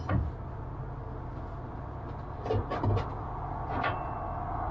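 A few short knocks and clicks of a part being handled and set against a plywood aircraft cockpit structure: two near the start, two around three seconds in, and one about four seconds in.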